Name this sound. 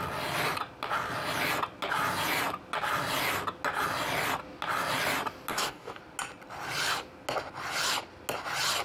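filing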